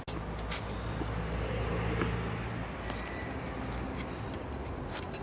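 A few faint clinks of a steel fork against china plates while cutlets are served, over a steady low rumble.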